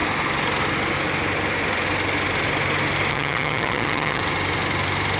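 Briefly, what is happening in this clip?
Diesel engines of a wheeled excavator and a tractor running steadily at close range, an even drone with no break.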